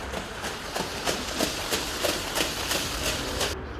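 Hoofbeats of trotting harness horses pulling sulkies on a sand track, an even beat of about three strikes a second that cuts off suddenly near the end.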